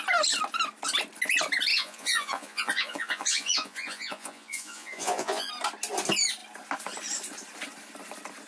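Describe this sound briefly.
Sticky wheat-flour slime dough squelching, with skin squeaking on glass, as hands knead it against the sides of a glass bowl.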